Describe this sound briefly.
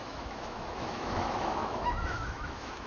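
Outdoor ambience with wind buffeting the microphone, a steady rush with low rumbling gusts.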